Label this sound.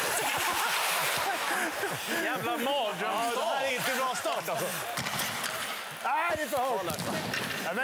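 whistle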